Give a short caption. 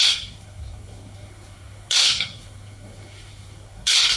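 A group striking wooden sticks in unison.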